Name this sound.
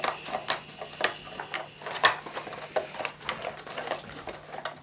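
wood laths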